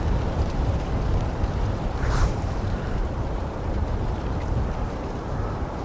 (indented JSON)
{
  "title": "Lithuania, Utena, mike pointed to the town...",
  "date": "2011-03-31 11:40:00",
  "description": "just stood on the highest place amongst the pine trees and pointed recorder to the town across the park",
  "latitude": "55.50",
  "longitude": "25.60",
  "altitude": "108",
  "timezone": "Europe/Vilnius"
}